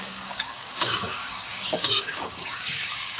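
Wet raw pork pieces being mixed in a bowl, a moist squelching and slapping over a constant hiss, with three louder bursts as the meat is turned.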